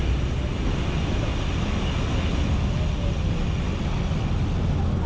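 Steady road noise while cycling along a busy highway: traffic and wind on the microphone, with no single event standing out.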